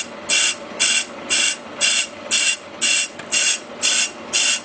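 Brake lathe cutting bit scraping a Willys Jeep brake drum in regular bursts, about two a second, with a steady hum between them. It is an interrupted cut: the drum is way out of round, so the bit only catches part of each turn rather than cutting all the way around.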